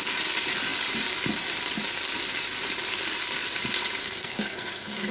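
Chopped white onion sizzling in hot coconut oil with whole spices in an Instant Pot's stainless steel inner pot on sauté high, stirred with a silicone spatula with a few soft scrapes. The sizzle eases slightly toward the end.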